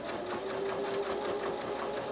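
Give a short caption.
Domestic electric sewing machine top-stitching through layered fabric.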